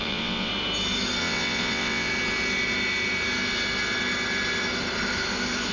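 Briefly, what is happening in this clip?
Stationary woodworking power tool running steadily while a small wooden block is held against it.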